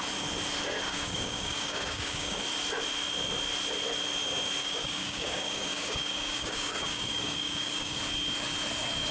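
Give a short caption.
Pressure washer running: a steady motor whine under the hiss of the high-pressure water jet spraying against a pickup's sheet-metal body panels.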